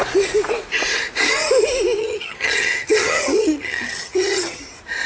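A man laughing with delight in several short, high, wavering bursts.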